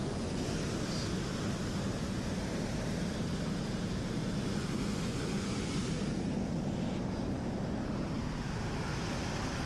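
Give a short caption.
Waterfall rushing steadily, with wind on a GoPro's microphone.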